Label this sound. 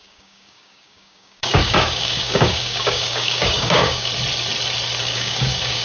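frying meat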